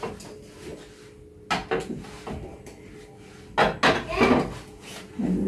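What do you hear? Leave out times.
Items being handled and set down on fridge shelves: scattered knocks and clinks at irregular intervals, over a steady low hum.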